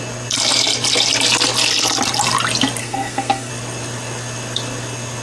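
Dissolved sugar syrup poured slowly from a glass measuring cup into a bucket of blueberry wine: a splashing trickle for about two seconds that then dies away.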